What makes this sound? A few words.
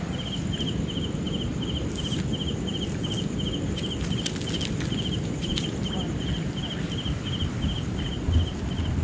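insect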